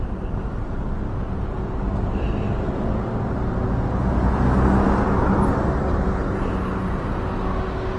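Street traffic: a car's engine and tyres grow louder and fade as it drives past about five seconds in, over a steady low traffic rumble.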